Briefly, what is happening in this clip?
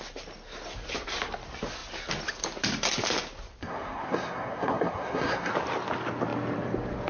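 Rapid handling and packing noises: many quick knocks, clatters and clicks of objects being grabbed and moved, with footsteps.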